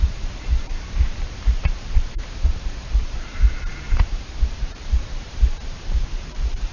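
Irregular low thumping and rumbling from a chest-mounted GoPro's microphone, a few thumps a second, with two short pitched calls, one about three and a half seconds in and one near the end.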